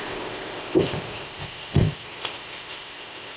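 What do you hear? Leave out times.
Scattered knocks and rustling.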